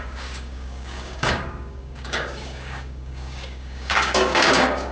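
Loose sheet-metal cab window panel being handled: a few sharp knocks, then a louder scraping rub about four seconds in. A steady low hum runs underneath.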